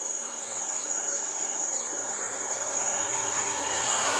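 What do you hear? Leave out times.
A road vehicle approaching and passing.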